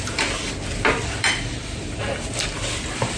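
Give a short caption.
A person eating and handling a paper napkin: a handful of faint, sharp mouth clicks and napkin crinkles.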